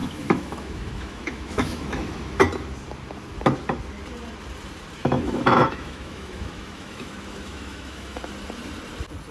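Plates and cutlery clinking and clattering on a table: scattered sharp knocks, with a longer clatter about five and a half seconds in, over a low steady background hum.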